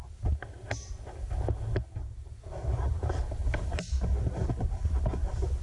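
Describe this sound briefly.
Handling noise on the action camera's microphone: a low, uneven rumbling with many sharp knocks and clicks as the camera is moved and repositioned.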